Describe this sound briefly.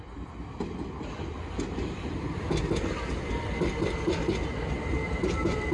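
Two coupled Class 377 Electrostar electric multiple units arriving and running past at close range. Wheels click over rail joints in quick groups, with a steady high whine and a motor whine falling slowly in pitch as the train slows.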